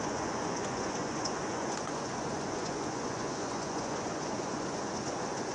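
Heavy thunderstorm rain falling in a steady downpour, with a couple of sharp ticks about one and a half seconds in.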